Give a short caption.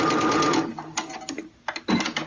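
Domestic sewing machine stitching a straight seam with a zipper foot alongside a zipper's teeth: the motor whines and the needle taps rapidly and evenly.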